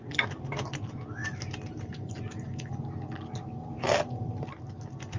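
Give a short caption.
Close-up chewing and biting of pine nut kalguksu, crunching on its cucumber topping, with about four sharp clicks spread through.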